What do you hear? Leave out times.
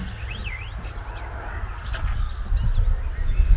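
Small birds chirping and calling, short rising and falling notes scattered throughout.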